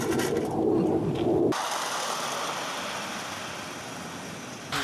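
Clockwork wind-up toy train running on garden-railway track, with a steady mechanical running sound from its spring motor and wheels. Just under two seconds in, the sound cuts abruptly to a fainter, even noise that slowly fades, then jumps back louder near the end.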